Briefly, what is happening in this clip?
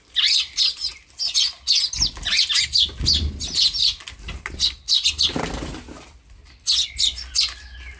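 A flock of Eurasian tree sparrows chirping busily at a seed feeder, in dense bursts of rapid chirps with brief lulls. Wings flutter now and then as birds land and take off.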